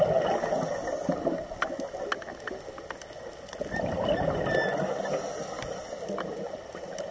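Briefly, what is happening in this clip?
Scuba diver breathing through a regulator, heard underwater.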